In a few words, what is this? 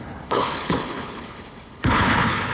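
basketball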